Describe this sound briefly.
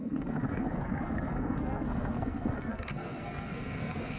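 Scuba regulator exhaust bubbles rushing and gurgling underwater as a diver breathes out.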